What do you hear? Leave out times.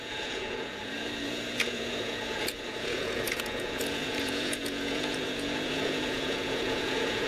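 Dirt bike engine running at speed on a sandy track, its revs rising and falling with the throttle, with a few sharp clicks.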